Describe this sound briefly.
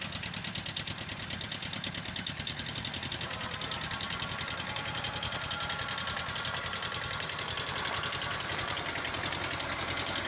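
Kubota B6000 compact tractor's small two-cylinder diesel engine running steadily as the tractor drives.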